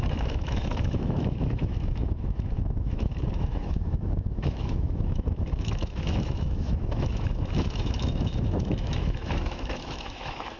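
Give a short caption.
Downhill mountain bike riding fast over a dirt and gravel trail, heard from a chest-harness camera: heavy wind rush on the microphone with tyre noise on loose dirt and the rattle and clatter of the bike over rocks.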